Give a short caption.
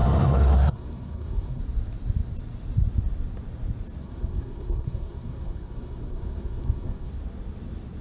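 Crickets and other insects calling in high-pitched pulsing trills.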